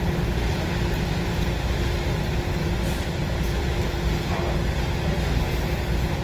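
A steady low rumble with a constant hum running through it, unchanging throughout.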